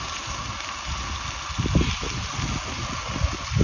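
Food sizzling in a large aluminium cooking pot as chopped tomatoes are tipped in and stirred with a metal ladle, a steady hiss with a few dull knocks about two seconds in and near the end.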